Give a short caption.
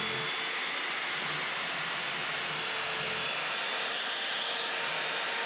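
Corded electric drill running steadily as it bores holes into a board, a continuous motor whine with a thin high tone above it.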